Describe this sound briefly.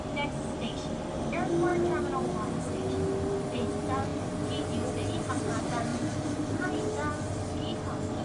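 Airport metro express train running on its line, its electric traction drive whining over the rumble of the wheels on the rails.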